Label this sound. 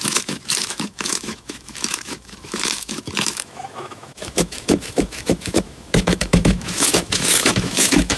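slime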